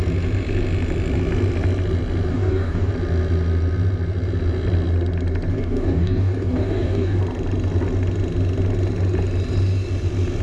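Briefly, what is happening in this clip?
Onboard sound of a scooter engine running steadily at an even cruising speed, a continuous low drone.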